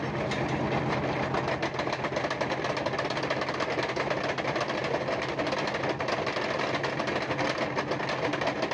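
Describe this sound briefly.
Steel concrete-pole mould turning on the wheels of a pole-spinning machine, making a loud, continuous, rapid metallic rattle and clatter.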